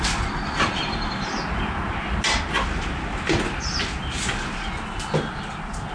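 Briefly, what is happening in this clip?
Scattered light clicks and knocks from hands working on the fittings under a car's raised trunk lid while changing the licence-plate lights, over a low steady background rumble.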